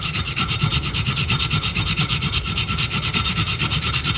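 A garlic clove being grated on a small hand grater: a quick, even run of rasping strokes that stops just before the end.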